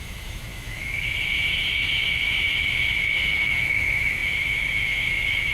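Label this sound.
night chorus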